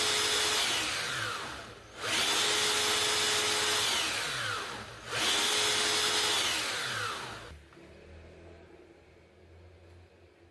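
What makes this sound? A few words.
cordless drill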